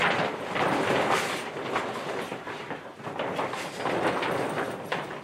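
Mylar-lined grow tent fabric rustling and scraping in irregular surges as it is dragged and pulled over the tent's frame.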